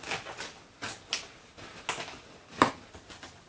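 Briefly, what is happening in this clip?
Packing tape on a cardboard box being cut and slit with a small handheld blade: irregular scrapes, clicks and crackles of tape and cardboard.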